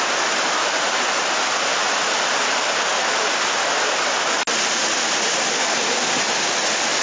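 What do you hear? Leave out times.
Rio Horcones rushing steadily over and between granite boulders in small cascades.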